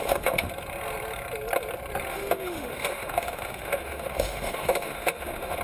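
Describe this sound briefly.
Trail-a-bike rolling along, heard from a handlebar-mounted camera: a steady rumble of tyres and wind on the microphone, with frequent clicks and rattles from the bike. A few short sliding pitched sounds, like a child's voice, rise and fall over it.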